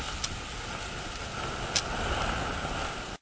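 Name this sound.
wind and surf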